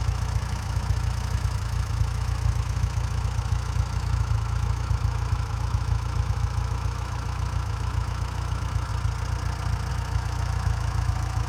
Sound effects > Vehicles
Fiat 600 MOTOR FRONT
Front POV of a engine from a Fiat 600. Recorded with: Sound Devices Mix-Pre 6-II, Sennheiser MKH 416.
engine, front, motor, start, starting